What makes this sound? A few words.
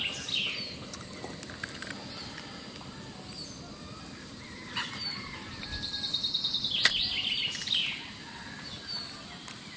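bird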